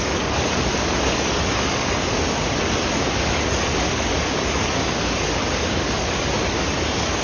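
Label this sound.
river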